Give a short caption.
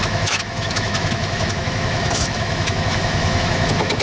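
Engine running steadily.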